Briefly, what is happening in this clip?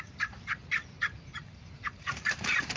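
Chicken giving a series of short, sharp squawks.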